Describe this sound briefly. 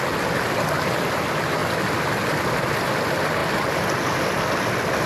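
Mountain torrent running over rocks.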